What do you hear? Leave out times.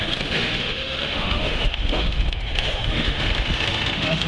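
Enduro dirt-bike engines revving and blipping up and down, loud and continuous, as the bikes are worked over a tyre obstacle.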